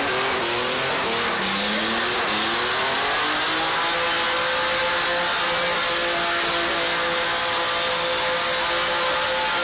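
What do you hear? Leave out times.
Car engine revved hard and held at high rpm through a tyre-smoking burnout.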